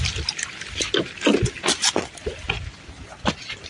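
Blue mesh keep net full of small live fish being handled on stones: a handful of short, scattered taps and rustles as the net and fish shift against the rocks.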